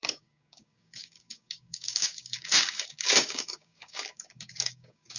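Foil trading-card pack wrapper being torn open and crinkled in the hands: a run of sharp crackles, loudest in the middle.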